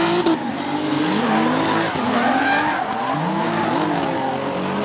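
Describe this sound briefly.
Twin-turbocharged 3.8-litre V6 of an Infiniti G35 coupe drift car (Genesis Coupe engine swap) revving up and down again and again while drifting, with tyres squealing and skidding.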